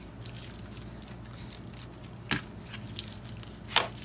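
A hand rubbing wet marinade and chopped garlic into raw pork loin: faint squishing, with three short clicks, at the start, about two and a half seconds in and near the end.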